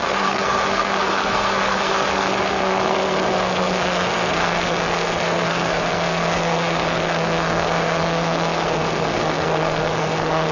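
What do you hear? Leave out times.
Motorcycle engine running at a steady cruising speed, with wind rushing over the microphone.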